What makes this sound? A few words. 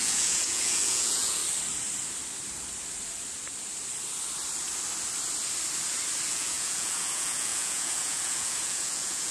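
stream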